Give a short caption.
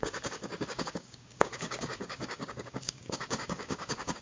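Scratching the coating off a $20 Deluxe 7's Playbook lottery scratch-off ticket, in runs of rapid strokes broken by brief pauses.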